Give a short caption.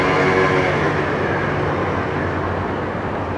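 A vehicle passing by.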